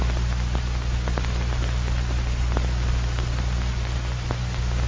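Background noise of an old film soundtrack: a steady hiss over a low hum, with scattered faint crackles and clicks.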